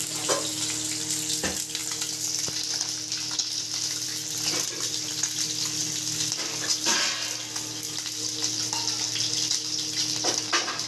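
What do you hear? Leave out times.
Peeled hard-boiled eggs frying in hot oil in an aluminium kadhai: a steady sizzle with scattered pops and crackles.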